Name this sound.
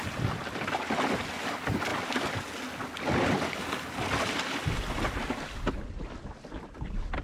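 wind and water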